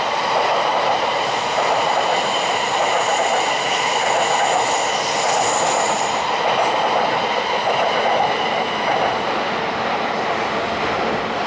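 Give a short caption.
Electric train running past on steel rails, its wheels squealing in two long, high-pitched stretches.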